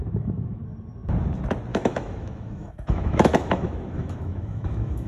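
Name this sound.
fireworks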